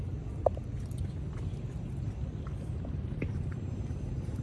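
Steady low outdoor rumble of background noise, with one short high squeak about half a second in and a few faint ticks.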